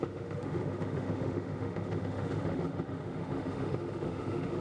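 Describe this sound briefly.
Meat grinder running steadily, grinding colourful cookies into crumbs: an even machine hum with some clatter.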